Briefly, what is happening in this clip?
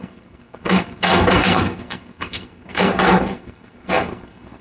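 A new snare drum head being fitted onto the snare shell by hand: irregular knocks and plastic clatter as the head and its rim are set in place.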